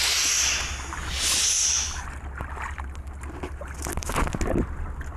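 Sea water splashing and sloshing against the hull of a small wooden outrigger boat in three swelling washes, over a steady low wind rumble on the microphone. A quick cluster of knocks from handling gear in the boat comes about two-thirds of the way in.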